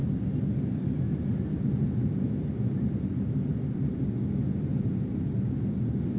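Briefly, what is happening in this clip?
Jet airliner cabin noise in flight, heard from a window seat: the engines and the air rushing past the fuselage make a loud, steady low rumble with no changes.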